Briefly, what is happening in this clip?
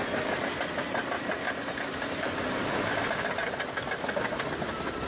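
Caterpillar D7R crawler bulldozer running, its steel tracks clanking in a quick, even rattle over the steady drone of the diesel engine.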